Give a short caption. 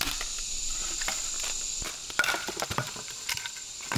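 A wooden baton striking the back of a machete blade set into the top of an upright bamboo tube, splitting the bamboo.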